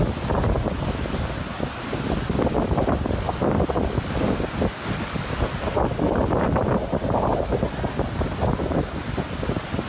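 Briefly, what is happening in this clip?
Heavy surf breaking and washing in, with wind buffeting the microphone in a steady low rumble; the noise swells and falls with each gust and breaking wave.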